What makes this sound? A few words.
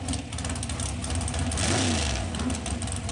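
race car engine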